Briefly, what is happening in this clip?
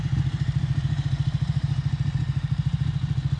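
Ducati 1199 Panigale's Superquadro L-twin engine idling steadily with a rapid, even pulse of firing strokes.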